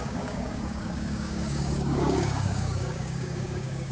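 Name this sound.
vehicle engine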